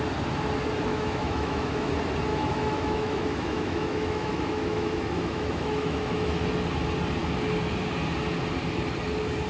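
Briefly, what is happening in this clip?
HXD1D electric locomotive running at close range.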